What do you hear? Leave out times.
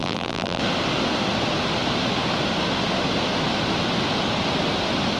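Steady rush of Iguaçu Falls swollen by record floodwater.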